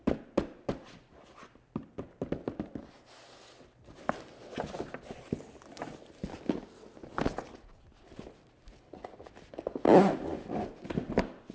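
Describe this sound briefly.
Packaging being handled during an unboxing.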